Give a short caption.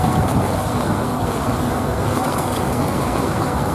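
Jet airliner engines running, heard as a steady rumble with a faint high whine over it.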